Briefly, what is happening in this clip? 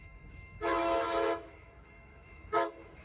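Amtrak Pacific Surfliner train horn sounding several blasts as the train approaches and passes.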